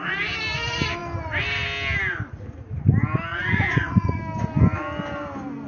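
Two cats caterwauling at each other in a territorial standoff: four long yowls that rise and fall, over a lower, steadier moaning yowl.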